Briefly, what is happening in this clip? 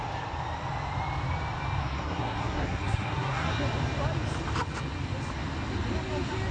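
Airbus A319-112's twin CFM56 turbofans spooling up to takeoff thrust.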